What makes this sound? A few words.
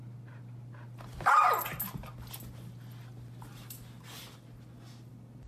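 dog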